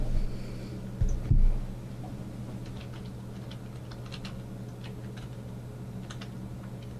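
A hard plastic card case being handled and set down, with one soft knock about one and a half seconds in, followed by scattered faint light clicks.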